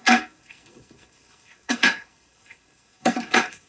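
Baked cookies being piled into a cake pan: three pairs of short clacks against the pan, about a second and a half apart.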